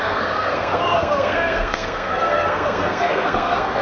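Crowd noise: a steady murmur of many voices with scattered individual shouts.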